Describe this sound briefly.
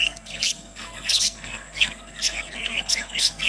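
A flock of budgerigars chattering and chirping, a continuous overlapping stream of short, high warbling calls.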